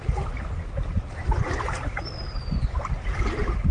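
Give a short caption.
River water lapping and trickling against a rocky bank, under a constant low rumble of wind on the microphone.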